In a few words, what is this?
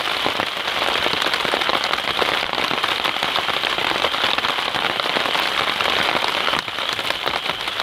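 rain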